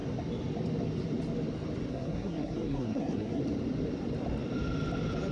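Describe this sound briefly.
A multi-car passenger train running past on the tracks below.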